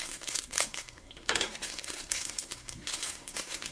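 Plastic snack-cracker pouch crinkling and crackling as it is worked open by hand: a dense run of sharp crackles.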